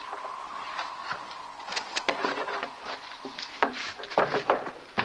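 Footsteps and wooden knocks on a plank floor with a door moving, a run of sharp thumps and clatters that gets busier and louder toward the end.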